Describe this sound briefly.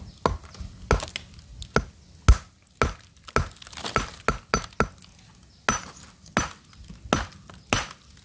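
Hammer striking a stone boulder.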